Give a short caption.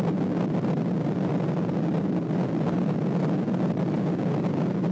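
Steady cabin noise of a Boeing 737-800 climbing shortly after takeoff: its CFM56-7B jet engines and the airflow over the fuselage make an even, loud, low drone.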